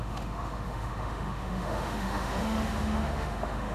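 Steady low hum of a car engine idling, heard from inside the cabin, with faint muffled voices partway through.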